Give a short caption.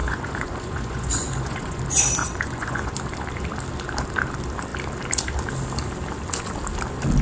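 Red lentil dal simmering and bubbling in a metal pot, with clinks and scrapes of a bowl and spoon against the pot as tomato slices are tipped in and stirred.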